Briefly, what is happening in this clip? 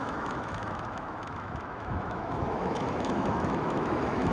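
Outdoor street ambience: traffic noise that swells and fades a few times as vehicles pass, with wind buffeting the microphone.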